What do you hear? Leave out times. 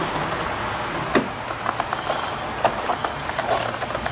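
A Starlink dish and its cardboard packaging being handled.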